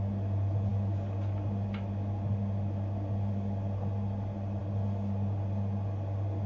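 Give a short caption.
Electric dough mixer running with a steady low hum while it kneads a large batch of bread dough.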